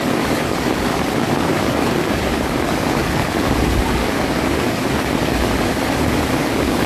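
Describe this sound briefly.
Heavy rain pouring down with a steady, dense hiss that holds even throughout.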